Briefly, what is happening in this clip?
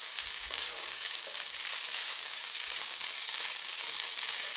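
Boiled fusilli pasta with potatoes and carrots frying in a non-stick pan: a steady sizzling hiss, with light scrapes and clicks as a wooden spatula stirs it through so it doesn't stick.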